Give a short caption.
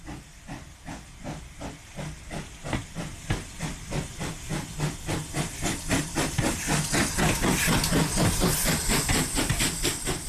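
Steam locomotive of an auto train pulling away hard, with a hiss of steam. Its exhaust beats start spaced and quicken as it accelerates.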